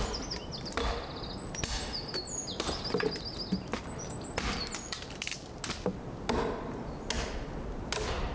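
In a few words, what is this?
shovel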